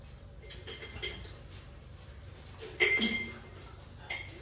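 Kitchen utensils and dishes clinking against each other: four short, sharp clinks that ring briefly, the loudest about three seconds in.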